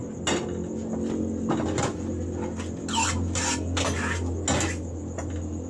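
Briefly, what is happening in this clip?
Small metal frying pans and a ladle clattering on a gas stove during pancake-skin cooking.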